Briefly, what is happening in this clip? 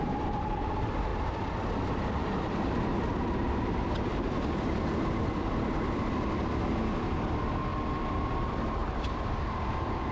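Kart engine running at speed, its pitch rising and falling slowly over the lapping.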